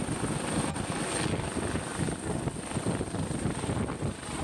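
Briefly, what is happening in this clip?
Coastguard rescue helicopter hovering low, its rotor chop and a steady high whine running loud and unbroken.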